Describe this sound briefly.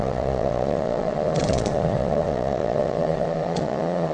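Click-type torque wrench ratcheting and clicking as the phaser-limiter bolts on a cam phaser are tightened to a 14 ft-lb torque spec. Scattered sharp clicks sound over a steady background hum.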